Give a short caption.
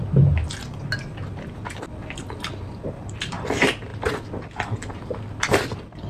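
Close-miked eating of braised eggs in chili broth: wet chewing and smacking mouth sounds.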